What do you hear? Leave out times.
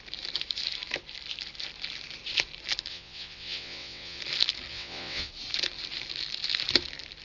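Black plastic parcel wrapping with clear tape crinkling and rustling as it is handled and pulled at, full of small crackles.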